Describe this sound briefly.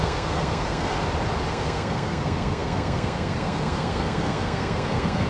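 Container ship passing close by: a steady rush of water from its bow wave along the hull, over a low, even rumble.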